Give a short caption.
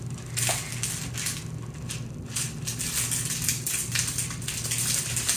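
Cardboard box and paper packaging of a Paqui One Chip Challenge being handled and unwrapped, rustling and crinkling in irregular bursts, over a low steady hum.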